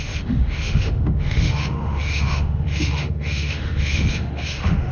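Spinning reel cranked steadily under the load of a hooked tautog, with a rhythmic rasp about twice a second at each turn of the handle.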